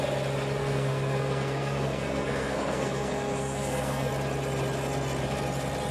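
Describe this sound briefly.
New Holland T7.185 tractor engine running steadily under load while pulling a Kverneland five-furrow reversible plough.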